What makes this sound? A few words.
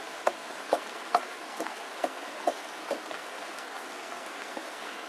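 adze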